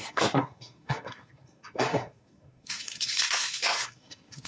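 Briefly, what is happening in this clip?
A 2016-17 Upper Deck Ice hockey card box being opened and its packs torn open and handled: a run of short, sharp crinkling and tearing noises of cardboard and wrapper, with brief pauses between them.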